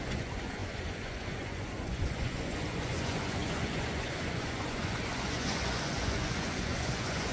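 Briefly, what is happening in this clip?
Small sea waves washing steadily over and around black volcanic rocks at the shoreline, a continuous swash with wind rumbling on the microphone.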